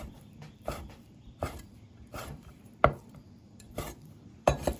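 Chinese cleaver slicing raw beef into small pieces on a chopping board, each stroke ending in a knock on the board, about one stroke every three quarters of a second. The loudest knock comes about three seconds in, and two come quickly together near the end.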